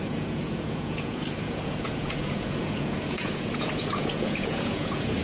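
Koi splashing at the water surface as they crowd and thrash together: a scatter of small splashes and drips, with one sharper splash about three seconds in, over a steady low background noise.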